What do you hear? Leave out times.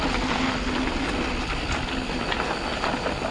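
Canyon Spectral AL 6.0 full-suspension mountain bike riding down a dirt trail, heard from a chest-mounted camera: a continuous rumble of tyres over dirt and stones with frequent knocks and rattles from the bike, under a steady low hum.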